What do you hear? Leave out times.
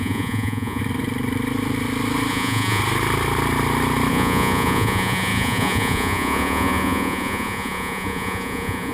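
ATV engine running as the quad rides a bumpy dirt trail, its pitch wandering with the throttle.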